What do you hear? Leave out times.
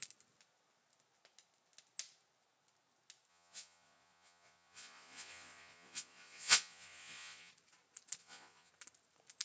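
Split-wood campfire crackling, with sharp, irregular pops and snaps separated by short quiet gaps and coming thick and fast in a couple of busier stretches.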